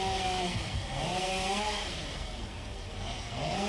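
Chainsaw running, its engine pitch rising and dropping several times as it is revved and eased off.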